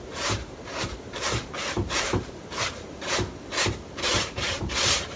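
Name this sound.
paint strokes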